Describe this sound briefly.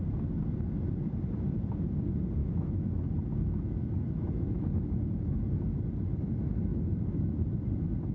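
Cabin noise of a Boeing 737-800 on final approach: the steady low rumble of the CFM56 engines and airflow.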